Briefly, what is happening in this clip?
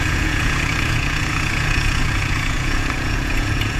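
Honda ATV engine running steadily, a continuous low rumble.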